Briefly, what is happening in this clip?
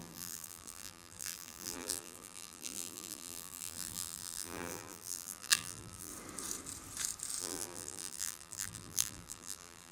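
Close-miked metal tweezers picking at beard hair and skin: scattered small clicks and scratchy ticks.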